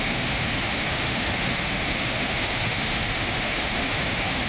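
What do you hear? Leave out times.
Keila waterfall's broad curtain of water rushing steadily over its ledge into the pool below, a constant hissing roar of water that does not change.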